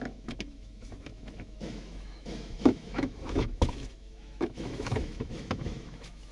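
Plastic center-console side trim panel being worked loose and pulled out of a car's interior by hand: an irregular run of knocks, clicks and rubbing as its retaining clips give, with the sharpest knocks about two and a half and three and a half seconds in.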